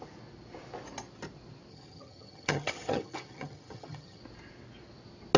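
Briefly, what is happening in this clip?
Sharp metal taps on a 1/8-inch brass rod, driving it through the drilled hole as a pin for a knife handle. The taps come in several quick runs with pauses between.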